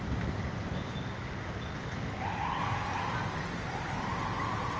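City street traffic noise: a steady low rumble of cars and motorcycles, with two brief brighter swells in the middle.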